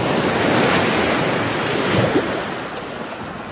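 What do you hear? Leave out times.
Ocean surf.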